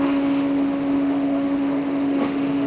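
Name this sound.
steam locomotive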